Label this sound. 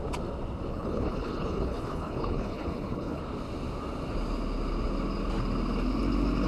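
truck engine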